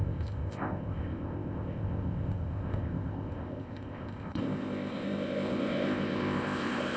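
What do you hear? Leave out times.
Firefighting air tanker's engines: a steady low drone.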